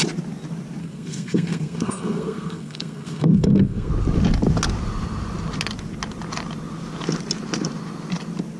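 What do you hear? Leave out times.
Fish being landed and unhooked aboard a plastic fishing kayak: scattered knocks, clatter and scrapes against the hull, with metallic jingling from the crankbait's treble hooks.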